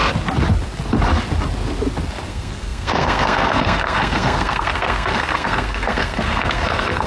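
Plastic bag liner in a cardboard box crinkling and rustling as a hand digs through it: a few rustles at first, then a dense run of crackling from about two and a half seconds in.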